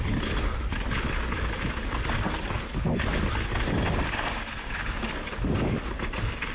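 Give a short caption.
Wind buffeting the camera microphone and mountain bike tyres rolling fast over a dirt and gravel trail, with frequent knocks and rattles from the bike over stones and bumps.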